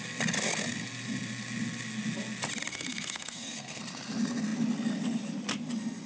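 Motorized toy train engine's motor and gears whirring steadily, with a fast clattering rattle for about a second, two and a half seconds in, and a couple of sharp clicks near the end as the toys are handled.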